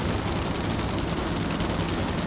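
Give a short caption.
Two supercharged nitromethane Funny Car V8 engines running at the starting line, a dense rumble with steady low tones.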